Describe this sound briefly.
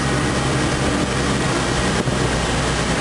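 International Harvester 1066 tractor's six-cylinder diesel engine running.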